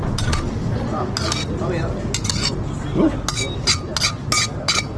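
Metal tongs scraping and clinking against a metal sauté pan and a plate as tagliatelle is pulled out of the pan. A run of short, sharp clinks that comes thick and fast from about two seconds in.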